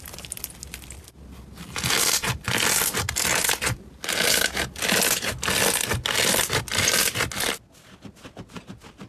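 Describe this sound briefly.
Hands squeezing and kneading soft slime, making wet squishes thick with crackles as the slime is pressed and pulled.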